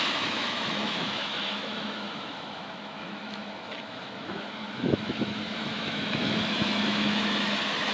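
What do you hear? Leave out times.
Ford F-150 pickup truck driving slowly in a loop on a dirt lot.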